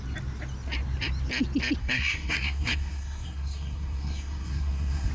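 Waterfowl calling: a quick run of short, harsh quacking or honking calls about a half to two and a half seconds in, followed by faint chirps of small birds.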